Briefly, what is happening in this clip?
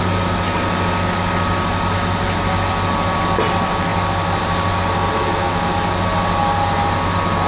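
A steady mechanical hum with several held tones, under tap water running and splashing into a plastic basin as fish pieces are rinsed by hand.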